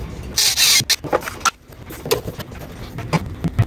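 Rubber fuel hose being handled and fed up along a car's underside: a brief scrape or rustle about half a second in, then scattered light clicks and knocks.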